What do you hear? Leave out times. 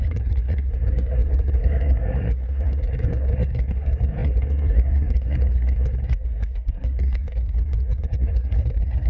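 Wind rumbling on the microphone of a camera mounted on a moving road bike, a steady, loud low rumble mixed with road noise from the riding.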